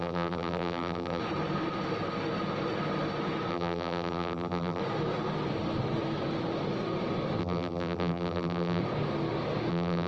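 Steady mechanical drone of dye-house machinery running, with a faint constant whine on top and no change in pace or pitch.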